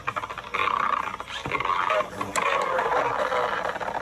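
Beyblade Burst spinning tops battling in a plastic stadium: a loud, rough whirring scrape of the spinning tops on the stadium floor, picking up about a second in, with sharp clacks as the tops strike each other and the stadium walls.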